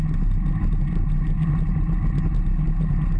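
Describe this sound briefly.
Loud, steady wind rumble on a bike-mounted action camera's microphone while riding along, a deep, even roar with no breaks.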